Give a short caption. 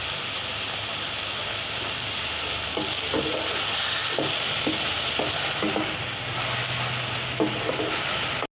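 Grated onion with garlic and green chilli sizzling in hot oil and ghee in a steel kadhai, stirred with a perforated steel skimmer that scrapes and clicks against the pan now and then.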